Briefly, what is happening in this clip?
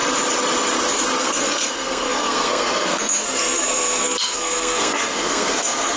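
Pillar drill press running, drilling a steel truck kingpin bar, with a steady machine noise broken by half a dozen sharp metallic clinks and knocks at irregular intervals.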